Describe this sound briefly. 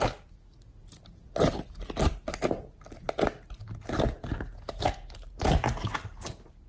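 Homemade glitter slime pressed, poked and pulled by hand, giving a run of short sticky clicks and pops.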